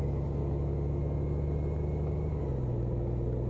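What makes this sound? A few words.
vehicle engine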